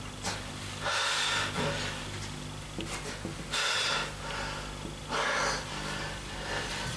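A man breathing hard from the exertion of a set of barbell triceps exercises: three heavy breaths a couple of seconds apart.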